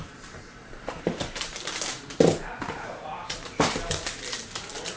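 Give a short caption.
Clear plastic wrapping crinkling, with many sharp irregular crackles and clicks, as hands unwrap a sealed trading-card box.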